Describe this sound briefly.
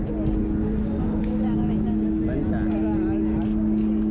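A steady, unchanging engine-like drone from a running motor, with people's voices over it.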